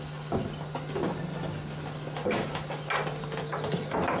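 Irregular knocks and thumps on wood in a wooden cattle pen, about eight in all. The loudest come about halfway through and as a close pair near the end.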